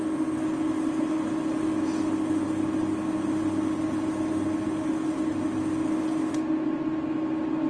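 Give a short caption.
Steady electric hum of an induction cooktop and its cooling fan running under a pot of dal being brought to the boil, with a few faint clicks.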